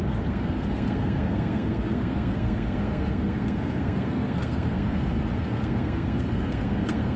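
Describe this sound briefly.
E6-series Komachi shinkansen running along a viaduct, heard inside the passenger car: a steady low rumble of wheels, track and air that holds unchanged throughout.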